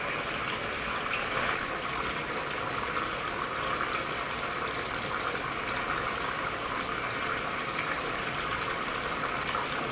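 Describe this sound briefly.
Handmade tabletop waterfall fountain running: thin streams of water falling into its basin and spilling over a spout into the lower tray, a steady trickling and splashing.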